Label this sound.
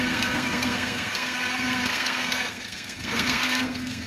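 hydraulic pump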